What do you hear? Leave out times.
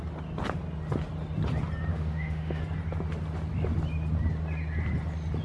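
Footsteps of a person walking along a dirt path, with irregular sharp clicks.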